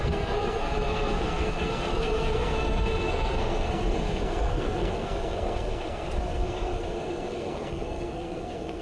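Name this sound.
vehicle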